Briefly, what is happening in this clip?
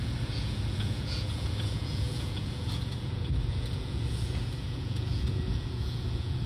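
Seibu 2000 series electric train running at speed: a steady low rumble of wheels and running gear, with faint motor tones that shift slowly in pitch.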